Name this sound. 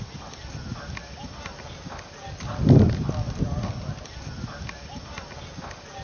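horse hooves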